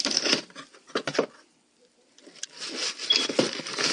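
Cardboard shoebox being opened and the paper wrapping inside rustled and pulled aside. The crinkling comes in two stretches, with a short quiet gap about two seconds in.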